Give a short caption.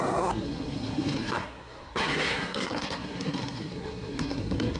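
Skateboard.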